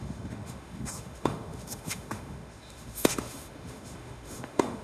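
Tennis balls being struck by a racket and bouncing on a hard court: sharp pops about every one and a half seconds, the loudest about three seconds in, with fainter taps between.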